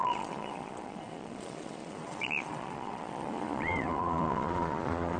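Wind blowing steadily, swelling a little in the second half, with a few short bird chirps, one clearly about two and a half seconds in and another about three and a half seconds in.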